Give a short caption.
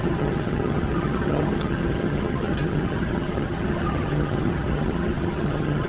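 Steady machine hum of a ramen shop.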